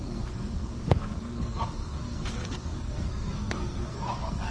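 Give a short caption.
Softball field ambience: faint scattered calls of players across the field over a steady low rumble.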